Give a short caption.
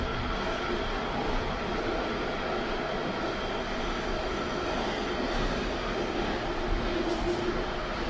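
Metro train running at speed, heard from inside the passenger car.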